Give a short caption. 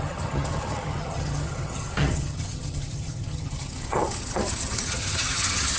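Hot fat and juices sizzling on a baking tray holding a beef bone with lamb backstrap just out of the oven.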